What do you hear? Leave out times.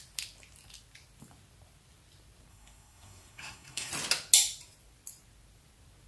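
Plastic bag full of slime being squeezed and crinkled in the hands.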